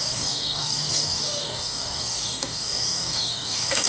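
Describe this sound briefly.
Nakamichi Unidirectional Auto Reverse mechanism working: a low motor hum with groups of mechanical clicks and clunks as a front-panel button is pressed and the mechanism turns the cassette over to play its other side.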